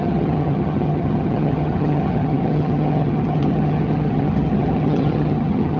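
Steady engine and road noise inside a moving truck's cab, with a constant thin whine above the rumble.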